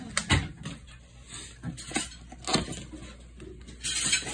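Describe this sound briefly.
Plastic takeout containers being handled and opened.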